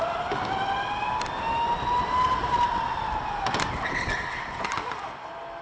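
Electric go-kart motor whining over tyre and track noise. The whine rises in pitch for the first couple of seconds, then falls away. Two sharp knocks come in the second half.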